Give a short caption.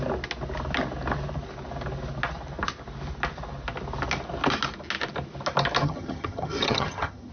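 Hand-cranked die-cutting machine being turned, feeding a cutting-plate sandwich with a steel die and cardstock through its rollers.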